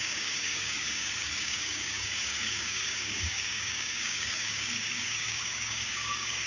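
Waterfall: water pouring down a rock face and splashing, a steady hiss.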